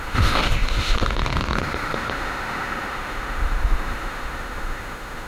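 Rushing river water through a shallow rapid around a paddled wooden boat, with a run of splashes and sharp knocks about half a second in as the paddle strikes the water.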